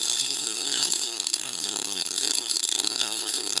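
MIG welding arc running on CO2 shielding gas at a low amperage setting, a steady crackle with sparks flying. The arc jumps a bit: the current is too low for CO2 and needs raising.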